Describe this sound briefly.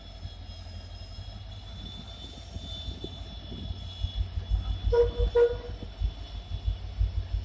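Indian Railways WDP-4D diesel locomotive pulling away at low speed, its engine rumble and wheel thuds on the rail joints growing louder as it draws level.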